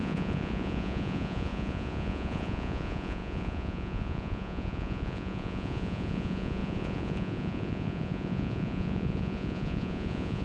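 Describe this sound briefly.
Car wash air dryer blowers running, a loud steady rush of air with a low rumble, heard from inside a car as it passes through the drying stage.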